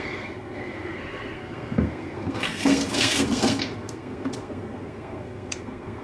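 A wet sharpening stone being set onto a metal stone holder over a sink: one knock, then about a second of splashing water, then a few light clicks.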